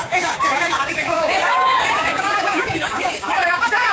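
Several people in a crowd talking at once, their voices overlapping into a steady chatter.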